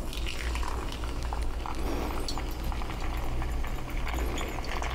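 A thin stream of hot water pouring from a gooseneck kettle onto ground coffee in a paper filter, a soft steady trickle with scattered faint ticks: the first pour of a pour-over brew.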